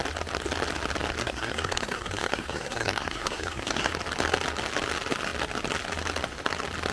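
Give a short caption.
Heavy rain falling steadily on wet tarmac: a dense, even hiss of drops, with a low rumble coming and going underneath.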